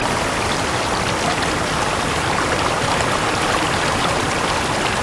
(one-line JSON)
{"title": "nasino, pennavaire, water sounds", "date": "2009-07-27 13:39:00", "description": "different water sounds of the river pennavaire\nsoundmap international: social ambiences/ listen to the people in & outdoor topographic field recordings", "latitude": "44.11", "longitude": "8.03", "altitude": "487", "timezone": "Europe/Berlin"}